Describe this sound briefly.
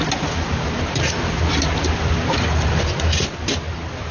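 Scattered sharp metallic clicks and knocks as a wood lathe's chuck, tailstock and tool rest are handled and tightened by hand, with the lathe stopped, over a low steady background hum.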